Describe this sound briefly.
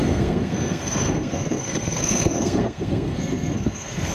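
Road traffic with a Scania semi-truck hauling a tipper trailer passing close by, its diesel engine and tyres rumbling.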